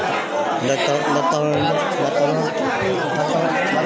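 Several people's voices talking over one another, men's voices loudest.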